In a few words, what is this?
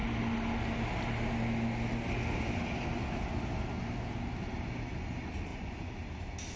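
freight train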